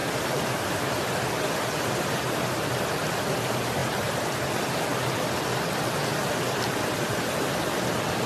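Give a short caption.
Shallow stream rushing steadily over rocks, an even hiss of running water.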